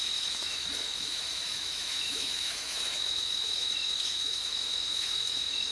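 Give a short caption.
Night insect chorus: one steady high-pitched trill that never breaks.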